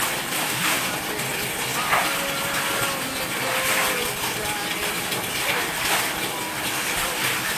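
Wet clothes being hand-scrubbed in a basin of soapy water: repeated swishing, squelching rubs of fabric against fabric, about one stroke a second, over a steady hiss.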